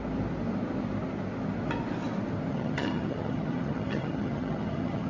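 Metal spoon clinking against a pan while scooping syrup, about four light clinks with the loudest around three seconds in, over a steady low hum.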